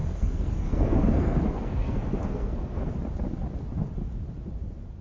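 Rumbling thunder with steady rain, swelling about half a second in and fading away near the end.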